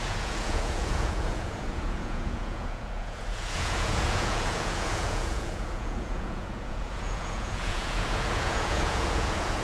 listening to the sea from the remains of abandoned military fortification